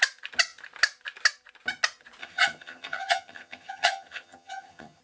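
Quick-Grip trigger bar clamp being squeezed tight: a quick series of sharp clicks with a short ring, about two or three a second.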